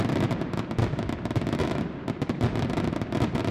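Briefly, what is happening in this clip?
Aerial fireworks display.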